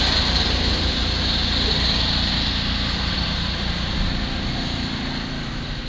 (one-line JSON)
{"title": "Yancheng District, Kaohsiung City - Small alley", "date": "2015-01-29 17:12:00", "description": "Small alley, Sewer Construction", "latitude": "22.62", "longitude": "120.28", "altitude": "11", "timezone": "Asia/Taipei"}